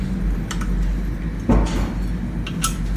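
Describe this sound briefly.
Scattered light metallic clicks and clinks of a hex key working the chainring bolts as a chainring is fitted onto a bicycle crank spider.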